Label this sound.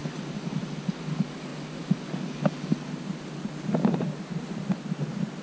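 footsteps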